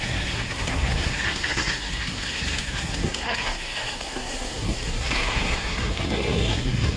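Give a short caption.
Mountain bike descending a rough dirt and gravel trail: tyres crunching over dirt and stones and the bike rattling over bumps, with steady wind noise on the microphone.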